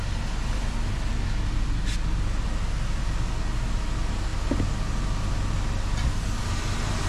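Steady low hum of a car engine idling, with a single click about one and a half seconds in.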